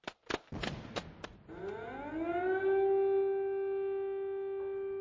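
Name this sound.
air-raid siren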